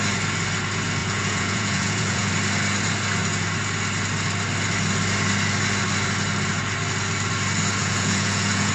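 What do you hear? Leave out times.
DZM-5 pill making machine running.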